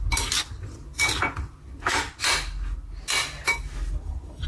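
Metal spoon clinking against a ceramic bowl while tossing straw mushrooms in their seasoning: about ten light, irregular clicks, several in quick pairs.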